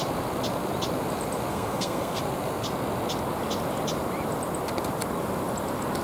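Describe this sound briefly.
Steady rushing of the river flowing over its stony bed.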